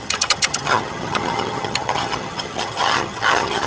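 A palette knife mixing oil paint on a palette. A quick run of light clicks in the first second, then scraping, rubbing strokes, the longest near the end.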